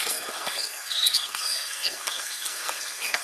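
Small birds chirping and twittering in many quick, high, short notes, over a scatter of soft clicks.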